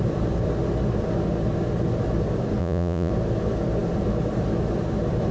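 Steady low background hum of room noise, unchanging, with no distinct events.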